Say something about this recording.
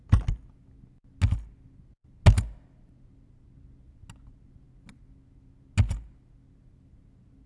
Sound effects > Objects / House appliances
FUJITSU Computers Keyboard - key Press Mono Multi-take
Close-up, H2N, individual-key, Key, Keyboard, key-press, Zoom-Brand, Zoom-H2N